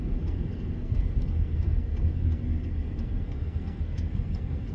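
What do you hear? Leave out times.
Car interior road noise.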